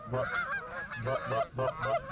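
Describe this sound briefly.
Canada goose honking and clucking, rapid and continuous.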